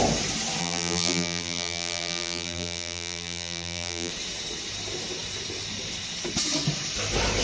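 Rotary popping boba and liquid filling machine running with a steady hiss, broken by a few sharp puffs. A short high beep sounds near the end.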